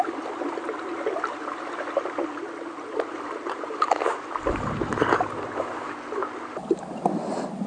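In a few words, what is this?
frying pan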